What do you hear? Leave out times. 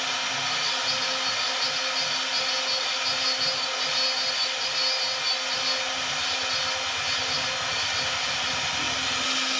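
Steady whirring of a running electric motor, with a constant low hum and a high whine that stays level throughout.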